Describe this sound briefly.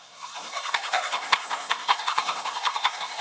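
Electric power tool motor running.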